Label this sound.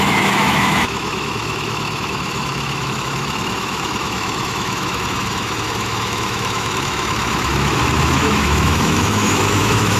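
tractor engine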